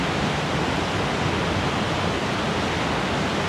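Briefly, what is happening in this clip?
Mountain stream rushing steadily over rocks in white-water rapids.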